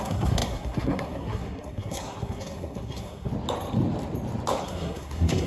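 Hoofbeats of a horse circling on a lunge line on the dirt footing of an indoor arena: repeated dull thuds, loudest around the start as the horse passes close by.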